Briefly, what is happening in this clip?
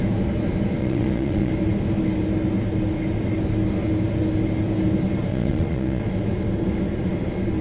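Steady cabin noise inside a Boeing 767-300ER on the ground: a low rumble and hum of engines and air systems.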